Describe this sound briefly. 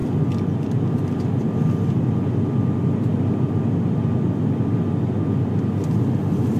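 ATR 72-500 twin-turboprop airliner in flight, heard inside the passenger cabin: its engines and propellers make a steady, unchanging drone, with a faint steady high whine over it.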